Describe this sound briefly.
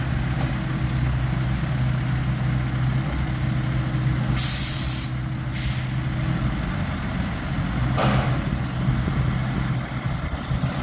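Heavy work vehicle's engine running steadily.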